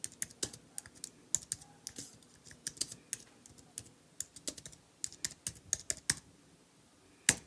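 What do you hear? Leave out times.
Typing on a computer keyboard.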